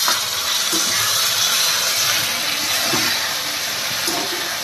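Vegetables and freshly added chilli paste and Schezwan sauce sizzling steadily in a hot iron kadhai as they are stirred with a steel spatula.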